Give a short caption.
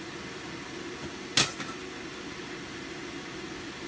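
Stainless steel pot and lid knocking against the gas stove as the pots are moved between burners.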